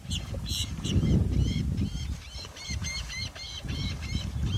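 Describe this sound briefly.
Gulls calling while feeding over a school of fish: a few sharp cries.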